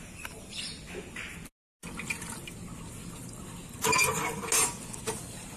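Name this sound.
metal pan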